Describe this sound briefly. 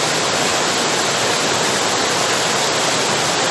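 Steady rushing water, like a stream or small waterfall.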